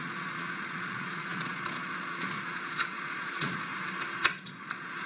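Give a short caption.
Steady hiss with a few sharp clicks scattered through it.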